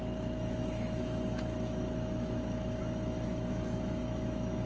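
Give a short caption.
Steady hum of a nebulizer's air compressor, with a constant whine over a low drone. A baby's squeal falls away in the first moment.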